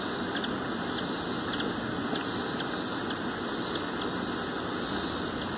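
Steady outdoor background noise with scattered faint, short high ticks or chirps and a thin steady high tone above them.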